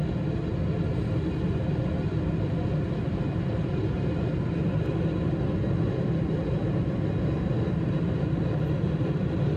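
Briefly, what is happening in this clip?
Boeing 777-300ER's GE90-115B turbofans at climb power, heard inside the cabin over the wing: a deep, even noise with a faint steady whine above it.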